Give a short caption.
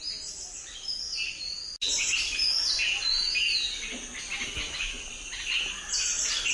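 Forest birds chirping and calling: many short, high, quickly repeated notes that overlap throughout.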